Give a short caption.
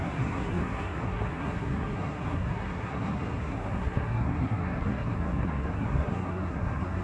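Steady road noise of a moving car: a low tyre and engine rumble with no breaks, heard from inside the vehicle.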